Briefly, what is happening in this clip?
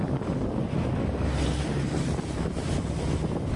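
Wind buffeting the microphone of a moving vehicle, over a steady low rumble of engine and road noise.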